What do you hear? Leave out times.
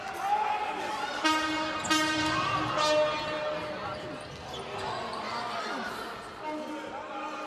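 Handball match in a sports hall: a handball bouncing and slapping on the wooden floor, with players and spectators shouting and calling, all echoing in the large hall.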